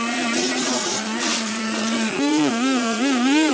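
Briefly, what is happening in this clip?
Small petrol engine of lawn-care equipment running under load, its pitch rising and falling over and over above a steady hum.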